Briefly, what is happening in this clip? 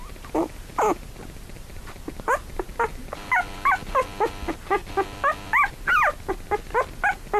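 Twelve-day-old Cavapoo puppies squeaking and whimpering in many short, high, wavering cries.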